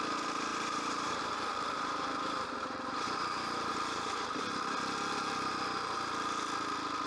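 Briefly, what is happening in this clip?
Motorcycle engine running steadily while riding.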